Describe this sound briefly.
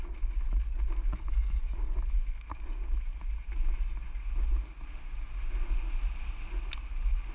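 Wind buffeting the microphone over tyre and trail noise from a mountain bike riding a downhill trail at speed, with a few sharp clicks.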